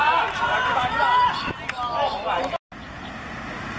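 Several voices shouting excitedly over one another as a player runs at goal. Partway through, the sound drops out briefly, then comes back as a quieter, steady outdoor hiss with faint voices.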